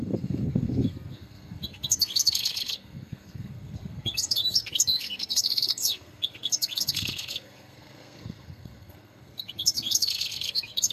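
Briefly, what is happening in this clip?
European goldfinch singing in several bursts of fast, high twittering phrases with short pauses between them.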